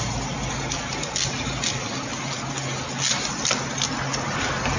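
Pressurized pump spray bottle spraying liquid onto a plastic engine cover in several short hissing squirts, over a faint steady low hum.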